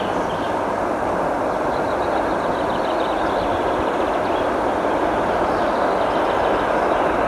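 Distant ED4M electric commuter train approaching: a faint steady rumble that slowly grows louder, with birds chirping faintly.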